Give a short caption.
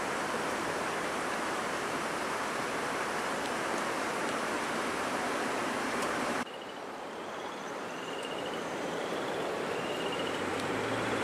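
Fast-running floodwater, a steady rushing hiss.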